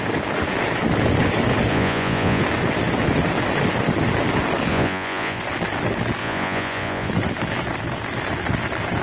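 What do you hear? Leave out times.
Steady rain falling on pond water.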